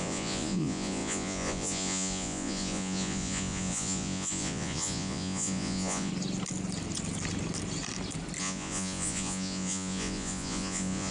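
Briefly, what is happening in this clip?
Close-up chewing and mouth sounds of a man eating chicken curry with his fingers: many small wet clicks and smacks as he chews.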